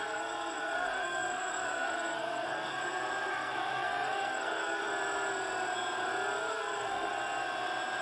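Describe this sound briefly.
RC tricopter's electric motors and propellers whining in a hover, with the pitch wavering up and down as the throttle is corrected.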